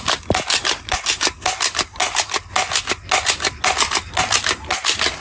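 Battery-powered toy machine gun firing: a rapid, steady rattle of sharp clicks, about eight a second.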